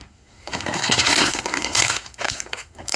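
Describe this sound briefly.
Crinkly plastic snack wrappers rustling as they are lifted out of a cardboard box and handled, in several spells with quiet gaps between.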